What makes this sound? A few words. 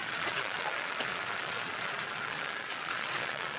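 waves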